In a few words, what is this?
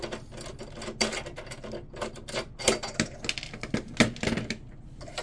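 metal hardware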